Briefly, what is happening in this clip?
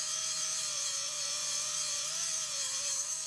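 Electric grinder sharpening a steel lawn mower blade.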